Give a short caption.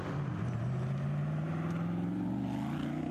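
Sports car engine accelerating away.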